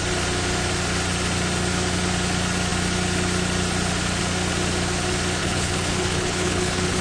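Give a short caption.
Steady electrical hum and hiss with no program sound: the empty soundtrack of footage that has no audio.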